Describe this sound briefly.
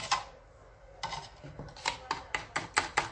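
Small wire whisk beating lemon juice and powdered sugar into a smooth glaze in a measuring jug.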